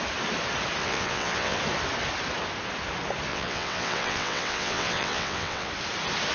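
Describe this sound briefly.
Small waves washing up onto a sandy beach: a steady, even rush of surf.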